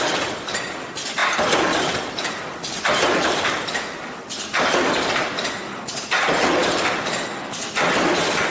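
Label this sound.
packaging machine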